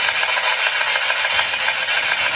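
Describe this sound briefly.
A steady hiss with no distinct events.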